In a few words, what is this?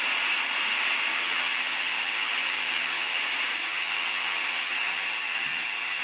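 radio static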